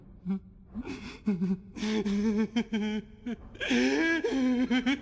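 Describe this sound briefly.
A man's low, stifled chuckling in short broken bursts.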